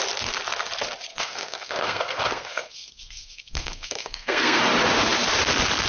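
Crushed soap pieces dusted with starch crunching and crinkling under the hands, with a few sharp cracks in the first two seconds. After a short pause around three seconds, a steady dry rustle begins at about four and a half seconds as handfuls are poured back onto the pile.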